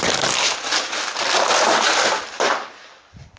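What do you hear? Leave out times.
Crinkly wrapping being crumpled and rustled.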